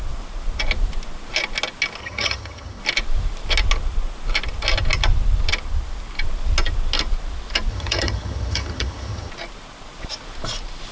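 Irregular metallic clicks from tightening the Yagi antenna's mounting clamp on its pole, over a low rumble that swells around the middle.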